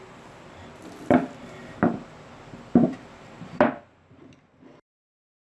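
Four sharp knocks of wood on wood, about a second apart, as pieces of wood are handled on a plywood workbench.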